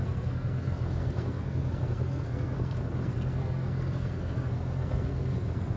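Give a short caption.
Motorboat engine running at a steady speed, an unbroken low drone.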